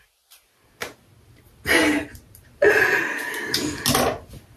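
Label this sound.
sigh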